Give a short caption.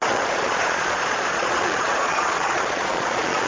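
Emmeti MT582 can depalletizer and can conveyors running on a canning line: a steady rushing machine noise.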